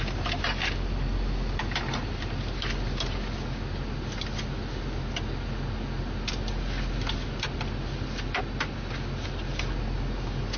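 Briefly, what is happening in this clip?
Irregular clicks, knocks and rattles of plastic wiring-harness plugs and the metal case of a car radio head unit being handled and connected, over a steady low hum.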